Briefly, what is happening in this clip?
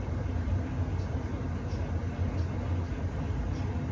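Steady low background rumble with a faint hiss and a few faint ticks.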